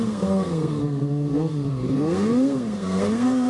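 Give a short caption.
Arctic Cat Alpha One snowmobile's two-stroke engine revving up and down again and again as the throttle is worked through deep powder.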